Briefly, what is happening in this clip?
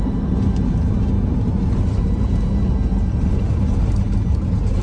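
Steady low rumble of a car driving, its road and engine noise heard from inside the closed cabin.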